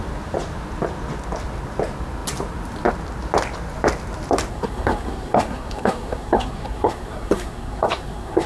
Berlin: Vermessungspunkt Friedelstraße / Maybachufer - Klangvermessung Kreuzkölln ::: 25.04.2012 ::: 01:53